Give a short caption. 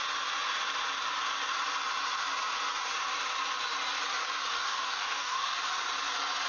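Domestic hand-held hair dryer switched on and running steadily at one setting: an even rush of air with a motor whine, blowing over wet acrylic paint on a canvas.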